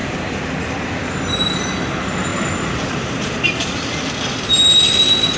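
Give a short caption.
Busy city street traffic: buses and cars running past.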